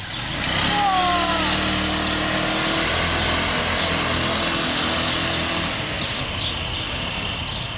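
Small motor scooter's engine running steadily as the scooter pulls away, fading about five and a half seconds in as it moves off.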